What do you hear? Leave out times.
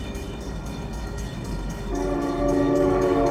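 Horn of an approaching EMD GP40-3H diesel locomotive sounding two long blasts.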